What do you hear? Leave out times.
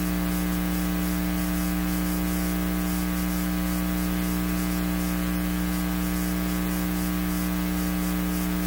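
Steady electrical mains hum with a faint hiss, unchanging, with no other sound: the background noise of a silent archival film soundtrack.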